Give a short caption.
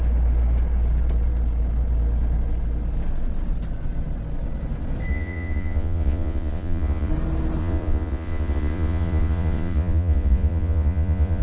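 Inside a Volvo B7RLE bus under way: the rear-mounted diesel engine's steady low drone with road noise.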